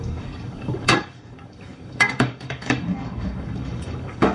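Cookware clattering: a wooden spatula and pans knocking, with a few sharp knocks about a second in, a cluster around two to three seconds, and two more near the end.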